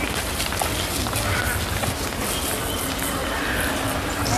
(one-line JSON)
{"title": "Neringos sav., Lithuania - Wooden Swing", "date": "2016-07-27 17:43:00", "description": "Recordist: Saso Puckovski. The screeching of a wooden swing in use. Bird sounds and tourists can be heard. Recorded with ZOOM H2N Handy Recorder.", "latitude": "55.30", "longitude": "21.00", "altitude": "4", "timezone": "Europe/Vilnius"}